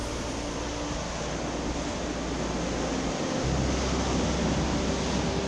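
Sea waves breaking and washing over rocks and stones at the shore: a steady rushing surf with a low rumble underneath.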